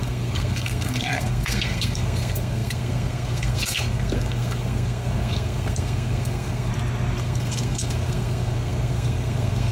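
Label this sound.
dripping liquid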